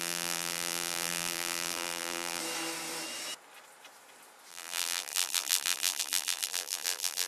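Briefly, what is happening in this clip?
Electric random orbital sander running steadily with a high whine, sanding paint off a wooden drawer. Cut in with stretches of fast, even back-and-forth strokes of sandpaper rubbed by hand over the wood.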